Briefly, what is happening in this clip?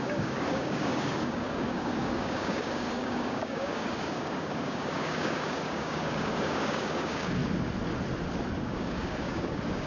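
Wind buffeting the microphone over the steady wash of sea water and waves.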